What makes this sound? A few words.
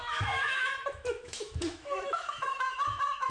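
laughter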